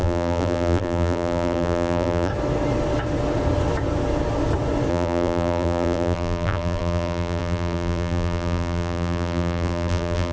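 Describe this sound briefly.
Philips air fryer's fan motor running with a steady whine and rushing air.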